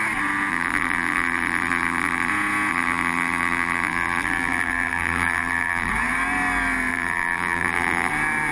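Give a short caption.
Sport motorcycle engine at racing revs, heard from the bike with wind rushing past.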